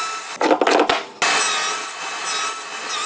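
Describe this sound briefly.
Power saw running and cutting into wooden blocks.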